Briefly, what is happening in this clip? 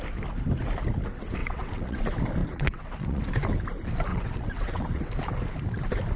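Wind buffeting the camera microphone over the splash and drip of kayak paddle strokes on calm water.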